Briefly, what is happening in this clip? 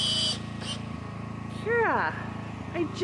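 Cordless power driver running a screw into a deck board.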